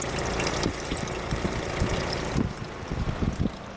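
Antique Westinghouse vending-machine refrigeration compressor running steadily in its on-cycle, with several short knocks over it in the second half, as the level drops.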